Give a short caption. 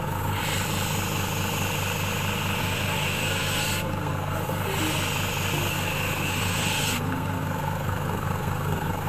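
Airbrush compressor running steadily while an airbrush sprays paint with a hiss.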